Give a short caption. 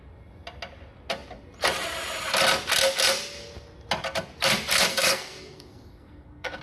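Ryobi cordless impact driver run in three short bursts of rapid hammering as it drives a bolt on the compressor's Honda engine.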